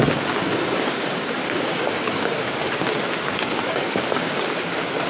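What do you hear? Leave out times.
Rain falling steadily, with many sharp drop ticks against a steady hiss.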